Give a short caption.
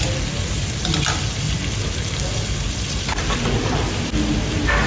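Raw meat and seafood sizzling on a hot tabletop barbecue grill pan, a steady frying hiss, with a few sharp clicks of metal tongs against the pan.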